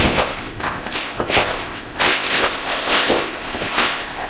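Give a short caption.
Thin plastic wrapping crinkling and rustling in a series of irregular bursts as it is pulled and kicked off a folding foam gymnastics mat, with a few dull thuds.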